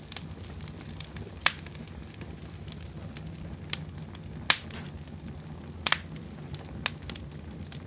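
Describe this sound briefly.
Irregular crackling, with sharp pops scattered over a low steady rumble.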